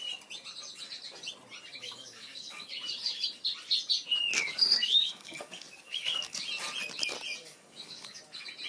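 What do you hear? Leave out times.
Bramblings chirping: many short, high chirps in quick runs.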